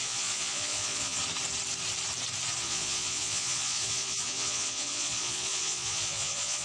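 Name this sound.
frying food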